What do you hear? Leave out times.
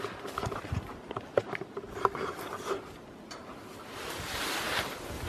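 Footsteps of people walking through bush undergrowth, uneven crunching and rustling of vegetation with scattered short clicks.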